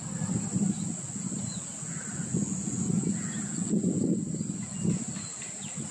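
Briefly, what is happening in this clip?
Outdoor wetland ambience: faint bird calls over a steady high-pitched hum and a low background rumble.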